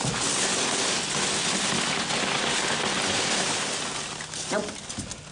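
Hands digging and stirring through a tub full of polystyrene foam packing peanuts: a continuous rustle of the foam pieces rubbing and shifting, which thins out and stops near the end.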